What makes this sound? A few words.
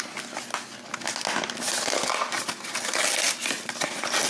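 foil packaging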